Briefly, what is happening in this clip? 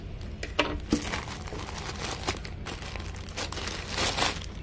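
Plastic courier mailer bag crinkling and tearing as it is opened and the package inside is pulled out.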